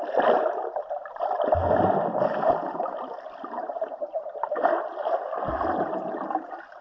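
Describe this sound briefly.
Muffled underwater water noise: a steady swirl of moving water and bubbles heard below the surface.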